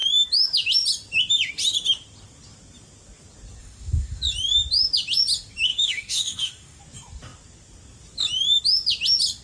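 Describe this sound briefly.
Oriental magpie-robin singing.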